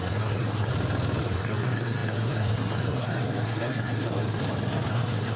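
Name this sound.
diesel engine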